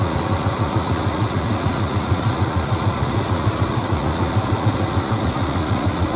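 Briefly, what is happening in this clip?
A steady low mechanical hum with no other events.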